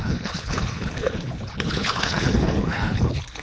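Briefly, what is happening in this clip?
Water splashing as a hooked sea trout thrashes at the surface and is drawn into a landing net, over wind buffeting the microphone.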